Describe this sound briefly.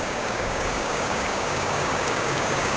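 River water rushing steadily over rocks and shallows.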